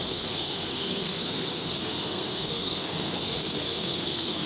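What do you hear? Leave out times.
Steady buzzing hum of a honeybee colony at an open hive, with a constant hiss over it.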